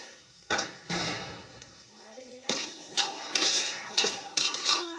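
Metal spoon scraping and knocking against an aluminium pot while frying vegetables are stirred. A few knocks come at first, then a dense run of clanks from about halfway, with the pot ringing after them.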